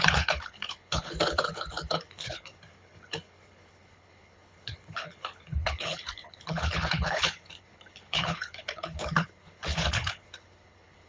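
Computer keyboard typing in short bursts of keystrokes, with a pause of a second or two about midway.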